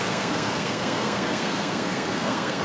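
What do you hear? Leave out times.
Steady rushing noise aboard a river boat under way: the boat running and water washing past the hull.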